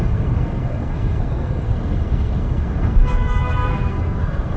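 Steady low rumble of city traffic. About three seconds in, a vehicle horn sounds once for about a second.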